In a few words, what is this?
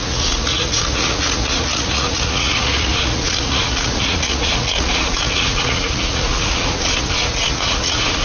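scissors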